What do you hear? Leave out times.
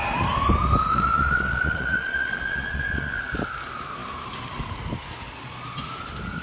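Fire and rescue vehicle's siren on an emergency run.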